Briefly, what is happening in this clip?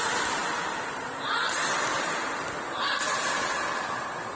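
Badminton rally.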